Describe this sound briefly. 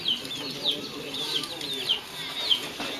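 Chickens calling.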